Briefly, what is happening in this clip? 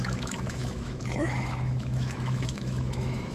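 Small channel catfish splashing in shallow water at the shoreline as it is reeled in and lifted, with water lapping. A steady low hum runs underneath.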